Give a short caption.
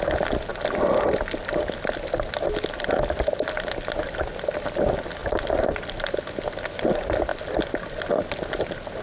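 Muffled underwater sound through a camera's waterproof housing: water sloshing and gurgling, with many irregular knocks and clicks.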